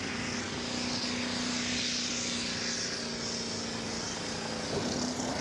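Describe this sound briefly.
2007 Ford diesel pickup pulling a sled at full throttle: a loud, steady engine drone that grows louder and brighter as the truck comes closer.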